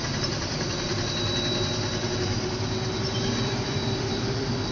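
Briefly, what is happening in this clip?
Heavy diesel machinery running steadily at work, an excavator loading a truck.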